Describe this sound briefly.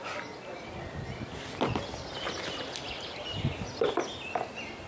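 Sharp, hollow knocks of a plastic jug against a plastic toddler slide and paddling pool, a handful spread through.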